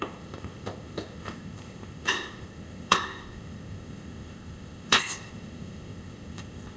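A spatula scraping and tapping against a glass mixing bowl as thick creamy pie filling is pushed out into a crust. It makes a few soft clicks at first, then three sharper taps spread through the middle, over a faint steady hum.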